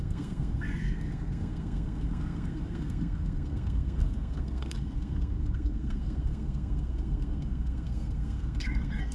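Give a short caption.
Engine and road noise of a VW Winnebago Rialta motorhome heard from inside the cab while driving.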